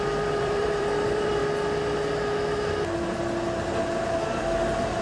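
Boom truck's engine running steadily. Held tones lie over it and step to a new pitch about two and a half seconds in.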